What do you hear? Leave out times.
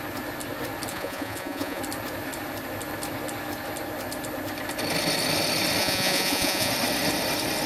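Small metal lathe running, its tool facing the back of a rough-cast wheel.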